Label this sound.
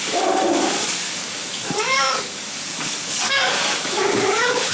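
cat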